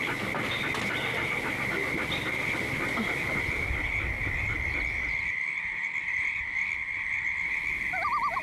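A chorus of frogs calling in one steady, unbroken band, with a short wavering call about eight seconds in. The chorus cuts off abruptly near the end.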